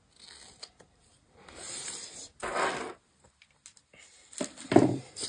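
Small scissors snipping triangles out of cardstock, with the card rustling and scraping as it is handled; two short quiet scraping snips, the louder about two and a half seconds in.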